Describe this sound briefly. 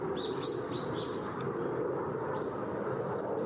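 A small bird chirping.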